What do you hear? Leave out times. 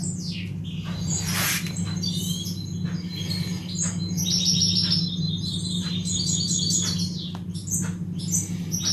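Small songbirds chirping.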